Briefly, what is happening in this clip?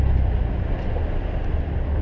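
Jeep JK Wrangler driving along a sandy beach track, heard from a camera on its bonnet: a steady low rumble of engine and tyres.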